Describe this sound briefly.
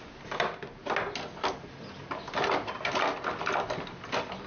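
Dry crackling and rustling of a stiff calf or goat skin sheet being handled.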